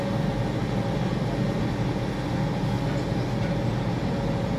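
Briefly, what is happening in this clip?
Steady low mechanical hum of a tower crane's machinery with a thin steady whine, heard from inside the operator's cab.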